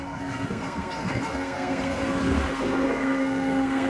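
Outboard motor with a water-jet drive running on a loaded RIB, holding a steady pitch and growing gradually louder, over wind and water noise.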